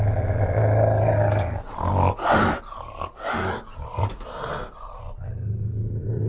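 An animal growling: a long, low growl, then a run of shorter calls in the middle, then another long, low growl.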